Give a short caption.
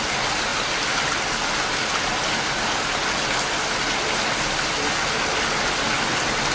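Steady rain falling, an even hiss of many drops that holds level throughout without letting up.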